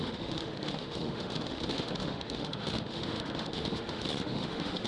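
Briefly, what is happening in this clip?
Steady wind and road noise from a road bicycle riding at speed, heard through a handlebar-mounted camera's microphone, with a few sharp clicks.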